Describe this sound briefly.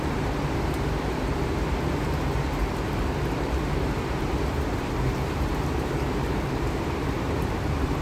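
Heavy tropical downpour of a squall, falling steadily as an even hiss of rain.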